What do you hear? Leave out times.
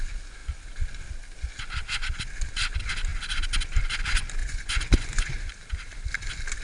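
Mountain bike riding fast over a leaf-covered dirt trail: wind buffets the microphone, the tyres rumble and the bike clatters with many small knocks over roots and bumps. Close, heavy breathing of the rider rides along with it.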